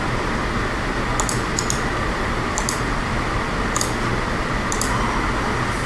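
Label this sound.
computer mouse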